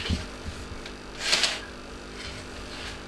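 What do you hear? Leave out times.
Sheer net curtain fabric rustling in a few brief swishes as it is pulled down from its rail.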